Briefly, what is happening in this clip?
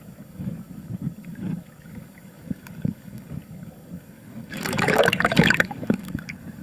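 River water gurgling and rushing, heard muffled through an underwater camera's housing.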